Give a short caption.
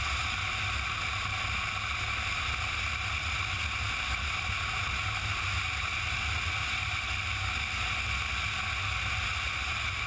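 Motorcycle cruising at a steady highway speed: a constant rush of wind over the camera microphone over the engine and tyre drone, with no change in pace.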